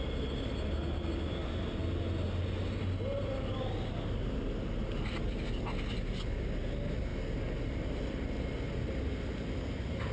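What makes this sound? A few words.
reversing alarm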